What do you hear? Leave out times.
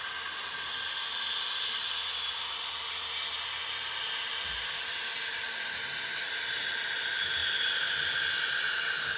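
Sound decoder of an HO-scale Union Pacific gas-turbine locomotive model playing a steady, jet-like turbine hiss through its small onboard speaker. It grows louder as the locomotive nears along the curve, where the model is set to add wheel-flange squeal.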